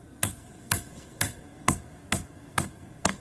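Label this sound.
hammer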